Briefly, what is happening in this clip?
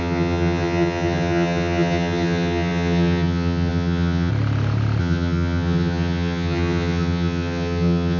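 Mitsubishi Lancer Evolution X's brand-new 2.0-litre turbocharged four-cylinder (4B11T) on its first start.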